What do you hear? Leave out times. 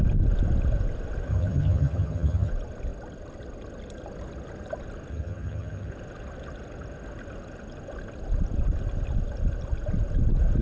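European robin bathing in a shallow garden pool, splashing the water in short bouts, with low gusty rumble between and under the splashes.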